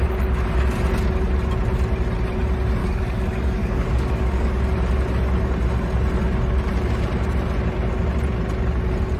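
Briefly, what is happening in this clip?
Mini excavator's diesel engine running steadily as the machine travels, heard from the operator's seat: a low hum with one steady tone held above it.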